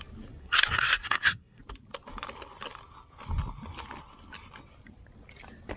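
Scraping, rustling and light clicking from a spinning rod and reel being handled while a hooked fish is reeled in. A brief, louder rustling scrape comes about half a second in and a dull thump about three and a half seconds in.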